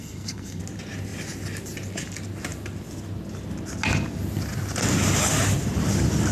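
Mostly near silence, then faint handling of a clear plastic phone case and the black cardboard box packaging: one small click about four seconds in, then soft rustling.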